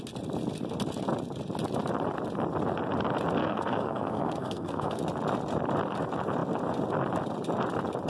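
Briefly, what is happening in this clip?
Measuring wheel rolling along rough asphalt: a continuous rolling rumble with many small clicks and rattles.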